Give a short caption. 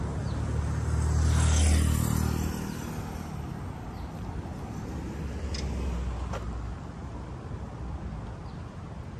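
A car passing on the road.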